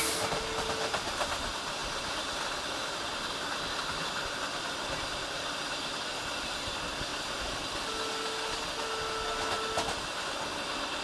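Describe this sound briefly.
A train passing close by on the adjacent track, heard at an open coach door: a steady rumble and clatter of wheels on rail.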